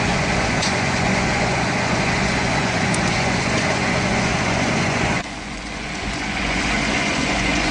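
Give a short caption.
Steady hum of aquarium air pumps and filters over a bubbling hiss.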